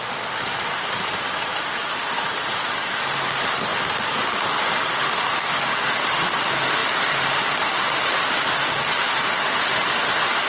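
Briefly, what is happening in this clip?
OO-gauge model trains running over the layout's track.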